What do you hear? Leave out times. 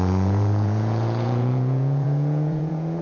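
A turbocharged Volvo 740 with a 3-inch downpipe and metal-cat exhaust accelerating hard.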